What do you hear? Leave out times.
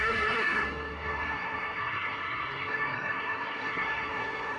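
An ambulance's two-tone German siren (Martinshorn), alternating high and low notes.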